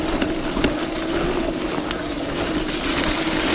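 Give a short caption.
Bafang BBS01 mid-drive e-bike motor whining at a steady, slightly wavering pitch as the bike rolls down a muddy trail.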